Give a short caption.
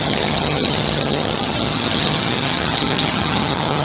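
Road traffic: cars driving through the intersection, a steady wash of tyre and engine noise.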